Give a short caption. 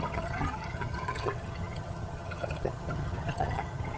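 Glycol antifreeze poured from a plastic jug into an open hose on a marine engine, trickling faintly.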